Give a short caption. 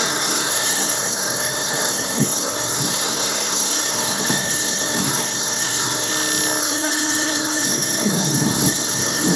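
Align T-Rex 600 radio-controlled helicopter in flight: a steady, high motor and rotor whine that swells and fades as it moves about.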